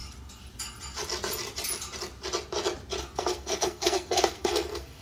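Rhythmic rasping from a cat, about four strokes a second. It starts about a second in and stops about a second before the end.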